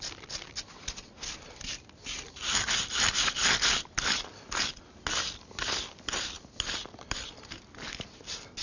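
Wire brush scrubbing back and forth over the stone top of a wall, scouring off excess lime mortar that has partly set, in quick repeated strokes at about three a second.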